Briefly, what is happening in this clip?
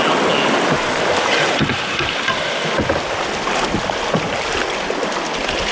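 Rushing river water around an open canoe running a riffle.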